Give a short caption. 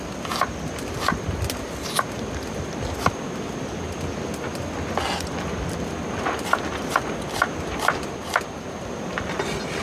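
Cleaver chopping onion on a plastic cutting board.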